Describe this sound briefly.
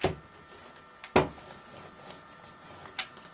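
Printing ink being worked into an engraved copper plate with a hand tool: spells of scratchy rubbing strokes mixed with irregular sharp knocks and taps.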